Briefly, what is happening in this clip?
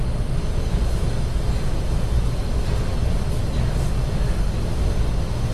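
Steady low rumble of room background noise, with no distinct events.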